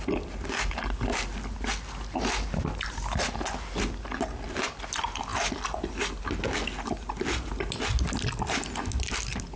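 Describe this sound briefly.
Close-miked chewing and crunching of food in the mouth.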